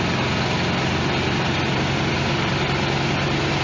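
Trailer-mounted Öztürkmen tomato paste machine (pulper-strainer) running steadily, its motor humming under load as boiled tomatoes and red peppers are pressed through it.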